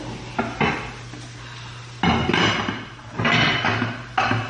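Kitchen cookware and utensils clattering: two light clinks about a second in, then louder clanks and knocks through the second half, each with a short ring.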